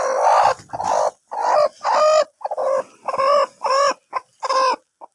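Broody hen sitting on eggs, calling in a string of about eight short clucks as a hand reaches under her.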